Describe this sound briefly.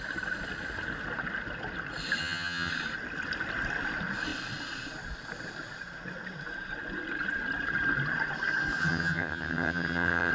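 Scuba diving underwater, heard through a regulator.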